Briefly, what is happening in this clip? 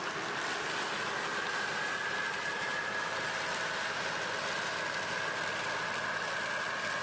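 New Holland TX66 combine harvester running under load as it harvests corn, its diesel engine and threshing machinery making a continuous drone.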